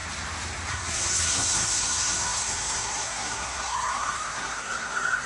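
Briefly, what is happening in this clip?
Tunnel car wash machinery running: foam wrap-around brushes spinning against a car amid water spray, over a steady low hum.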